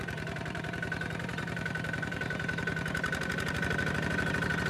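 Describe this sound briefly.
Single-cylinder diesel engine of a two-wheel walking tractor running steadily under load as it pulls a plough through paddy soil.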